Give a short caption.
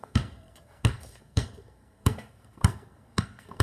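Basketball dribbled on a concrete driveway.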